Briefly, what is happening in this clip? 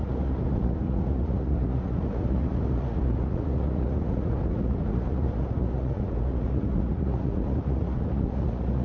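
Wind buffeting the microphone while travelling along a road: a steady, dense low rumble with no breaks.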